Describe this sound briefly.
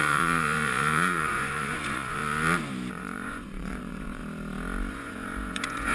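2011 Yamaha YZ250F four-stroke single with an FMF PowerCore 4 exhaust, revs rising and falling with the throttle as it is ridden through the woods.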